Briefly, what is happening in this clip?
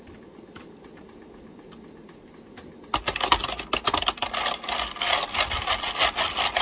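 Fast tapping on a computer keyboard.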